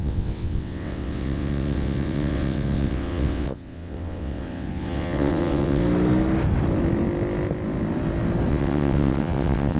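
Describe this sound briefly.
Pit bike's single-cylinder four-stroke engine running under way, its note rising and falling with the throttle, with wind rushing over the helmet microphone.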